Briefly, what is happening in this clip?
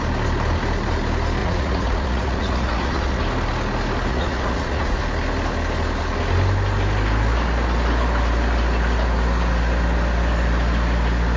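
Yanmar mini excavator's diesel engine running steadily during a test drive of the tracks.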